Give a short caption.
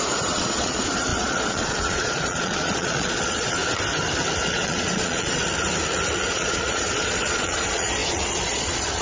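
Regner Paul live-steam tram locomotive in steam.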